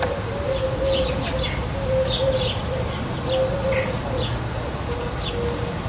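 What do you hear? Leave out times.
House sparrows chirping.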